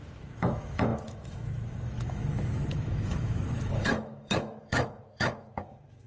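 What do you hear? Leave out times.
Cleaver chopping garlic and lemongrass on a thick round wooden chopping block.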